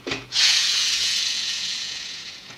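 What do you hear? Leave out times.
Pull-back spring motor of a Cada Technic brick-built toy truck whirring in short runs as it is pulled back and let go again and again, with knocks of the plastic wheels and bricks on a wooden table between runs.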